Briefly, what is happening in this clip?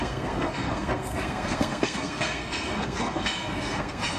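Steam-hauled preserved train heard from on board as it runs, with a steady rumble and rhythmic wheel clatter over the rail joints.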